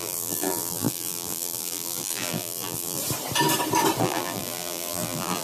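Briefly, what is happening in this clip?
Two dogs playing on a tile floor: a small puppy's scattered claw clicks, taps and scuffles around a larger dog, over a steady hiss.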